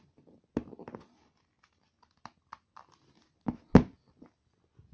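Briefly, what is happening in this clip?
Plastic Amazon Fire TV Stick remote jabbed end-first down onto a padded leather stool, a series of dull knocks, often two in quick succession, with hand-rubbing on the plastic between them. The jabbing is meant to force open a gap at the sliding battery cover.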